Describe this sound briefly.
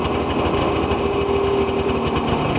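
Snowmobile engine running under way, its pitch wavering up and down with the throttle.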